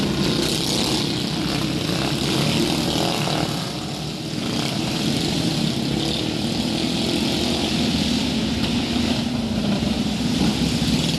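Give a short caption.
Small engines of several racing vehicles lapping a track, a steady running drone whose pitch and loudness swell and fade as the vehicles come past and draw away.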